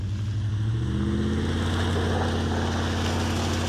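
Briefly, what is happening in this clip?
Lifted 2000 Dodge Ram pickup on 35-inch mud tyres revving hard with its wheels spinning in mud.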